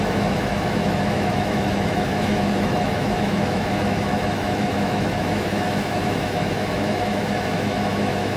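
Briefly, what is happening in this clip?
Electric potter's wheel running with a steady hum.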